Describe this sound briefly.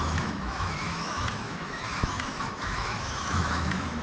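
1:24 Scaleauto BMW Z4 GT3 slot car with metal chassis running laps: a steady whir of its electric motor and gears, swelling and fading as it goes round the track.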